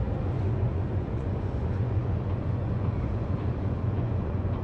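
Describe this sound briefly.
Steady low drone of a large container ship's engines and machinery as the ship passes close by, with a constant hum and an even wash of noise.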